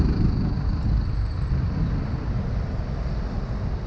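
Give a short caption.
Low rumble of wind buffeting a bicycle-mounted action camera's microphone while riding, mixed with the noise of city traffic passing close by.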